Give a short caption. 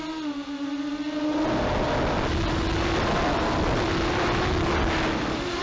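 Brushless motors and propellers of an RG210 racing quadcopter whining, heard through its onboard action camera.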